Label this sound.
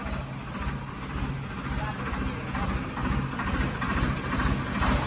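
tractor engine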